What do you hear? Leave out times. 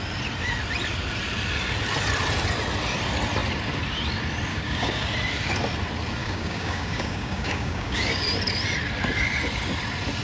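Several electric radio-controlled cars racing on a dirt track, their motors whining in overlapping pitches that rise and fall as they accelerate and brake.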